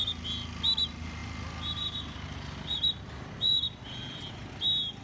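Traffic police whistle blown in a string of short, shrill blasts, some in quick pairs, over the steady low running of motorcycle and vehicle engines on the road.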